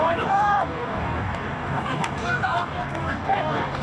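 Players shouting calls to one another during an ultimate frisbee game, loudest in the first second, with one sharp click a little after two seconds in.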